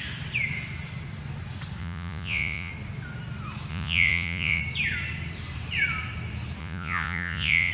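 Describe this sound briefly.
Birds calling in forest: many short, high chirps, each falling quickly in pitch, repeated over and over in dense overlapping runs. A steady low hum lies beneath them.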